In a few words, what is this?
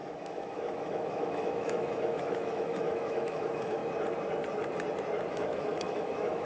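model train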